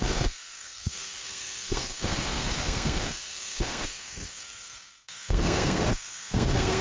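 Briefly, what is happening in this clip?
Light clicks of small metal parts being handled.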